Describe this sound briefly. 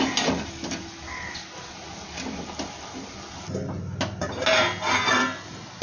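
A steel spoon stirring and scraping chopped pumpkin leaves with coconut in an aluminium pot, the greens being stir-cooked until the water dries off.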